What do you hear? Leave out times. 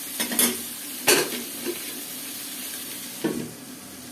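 Pointed gourd pieces sizzling as they fry in hot oil in a pan.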